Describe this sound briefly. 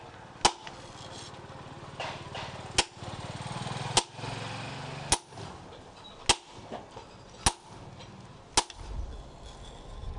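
Hand hammer striking a red-hot leaf-spring steel cleaver blade on a small steel anvil while forging it into shape.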